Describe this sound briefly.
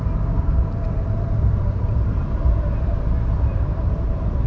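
A car's engine and tyre rumble heard from inside the vehicle as it creeps forward through a drive-thru lane: a steady low drone with a faint steady whine above it.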